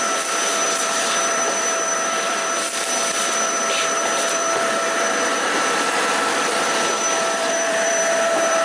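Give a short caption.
Vacuum cleaner running steadily with a whine, sucking up fragments of a broken car windshield, with a few faint ticks.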